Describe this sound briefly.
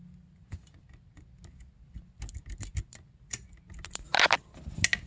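Snowmobile power valve cable being worked loose by hand from its servo.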